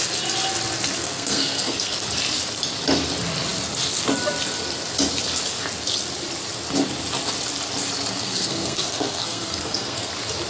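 Dal vadas deep-frying in hot oil in a steel kadhai on high heat, a steady sizzle, with scattered light clinks of a slotted metal spoon against the pan as they are turned over.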